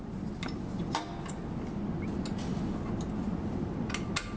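Sharp metallic clicks and clinks as the tensioning-device wire is hooked onto the cocking lever of an M3M .50-calibre machine gun's mount: a few separate clicks, one about half a second in ringing briefly, and two close together near the end, over a steady low background noise.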